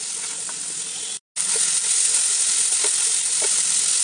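Quartered button mushrooms sizzling as they fry in butter in a non-stick kadai, with a spatula stirring through them in light scrapes and knocks. The sound cuts out briefly about one and a half seconds in, then comes back louder.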